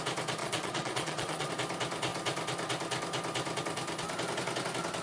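CNY portable computerized embroidery machine stitching: a rapid, even clatter of needle strokes over a faint steady motor whine. The machine is running normally, with no fault found.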